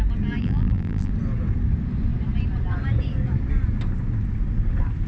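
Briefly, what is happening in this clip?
Steady low road and engine rumble of a moving vehicle, heard from inside it, with faint indistinct voices over it.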